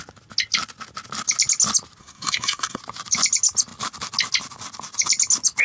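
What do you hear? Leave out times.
A cow mooing.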